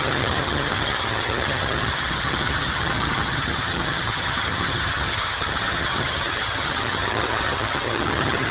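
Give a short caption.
Steady rush of wind and water aboard a passenger ferry under way.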